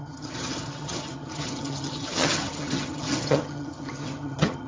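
Plastic mailer bag and cardboard product box being handled and opened, a soft crinkling rustle with a few sharp clicks and snaps.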